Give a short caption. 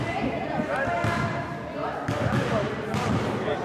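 Indistinct voices of several people talking at once, with irregular thuds scattered through.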